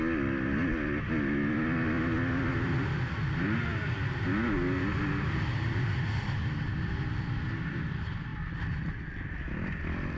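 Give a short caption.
250 cc four-stroke motocross bike engine at racing pace, heard from on board: revs repeatedly climb and drop as the rider opens the throttle and shifts between corners and straights.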